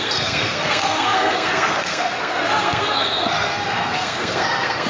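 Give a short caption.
Basketball game in a large gym: the ball bouncing on the hardwood court and sneakers giving short high squeaks a few times, over a steady hubbub of spectators and players talking that echoes in the hall.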